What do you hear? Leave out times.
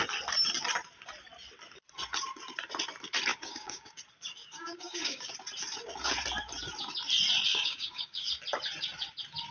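Domestic rabbits munching fresh green leaves close up: fast, crisp crunching clicks, with a few brief pauses.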